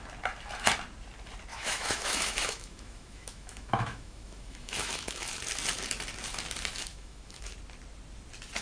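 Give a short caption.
Small cardboard knife box being handled and opened.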